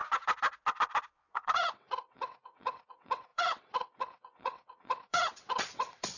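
A hen clucking in a fast, even series of short clucks, with a brief pause about a second in.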